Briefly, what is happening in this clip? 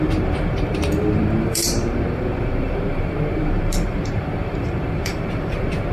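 Light, scattered clicks and ticks of a small precision screwdriver and tiny parts handled against an iPhone 6 replacement display assembly.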